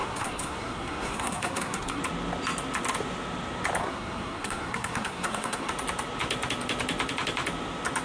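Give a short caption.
Typing on a Geekstar GK801-2 keyboard with Kailh optical switches: a fast, uneven stream of key presses and keycap clacks in bursts, with short lulls.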